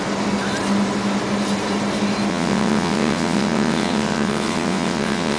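Engine and tyre noise heard inside a moving vehicle's cabin: a steady drone with a constant low hum.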